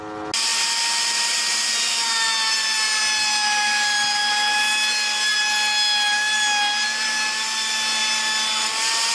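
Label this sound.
router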